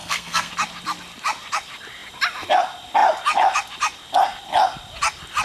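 A dog barking over and over in quick, even succession, about two to three short barks a second.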